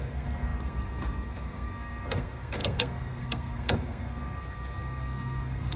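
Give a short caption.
Scattered small clicks and taps of a screwdriver working the terminal screws on a spiral mixer's transformer.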